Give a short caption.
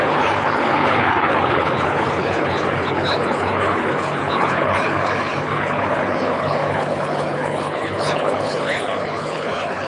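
Propeller drone of a close formation of piston-engined warbirds: an Avro Lancaster's four Rolls-Royce Merlin engines with a Hawker Hurricane and a Supermarine Spitfire.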